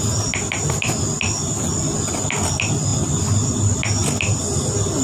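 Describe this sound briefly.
Insects trilling steadily at a high pitch, with a regular chirping pattern just below the trill.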